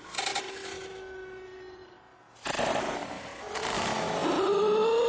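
A heavy body landing on frozen lake ice and crashing through into the water with splashing, amid loud sudden bursts of noise and onlookers yelling; a rising yell near the end.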